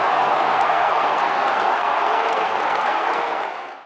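Live audience applauding, a steady dense clatter of many hands that fades out at the end.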